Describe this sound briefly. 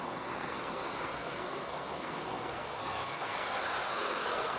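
Electric RC touring car with a 13.5T brushless motor running laps. A high-pitched motor whine rises and falls several times as the car accelerates and brakes, over steady tyre hiss.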